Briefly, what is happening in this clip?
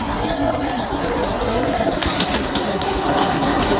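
10¼-inch gauge 4-4-2 steam locomotive running toward and past at close range, its exhaust and wheels on the rails making a steady noise that grows louder as it nears.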